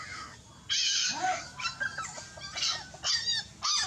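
A puppy and a hen calling: a run of short, high-pitched cries and squawks, six or seven of them.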